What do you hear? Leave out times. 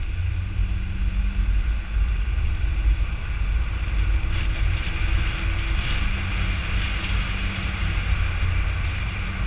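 A car driving along an asphalt road, heard through a camera mounted on the outside of the car: a steady, loud low rumble of wind and tyre noise, with a faint hum that rises and falls now and then.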